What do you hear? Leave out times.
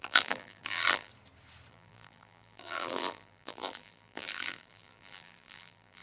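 A spatula stirring sprouted fenugreek and tomato masala, scraping across the bottom of a black kadai in about six strokes, with short pauses between them.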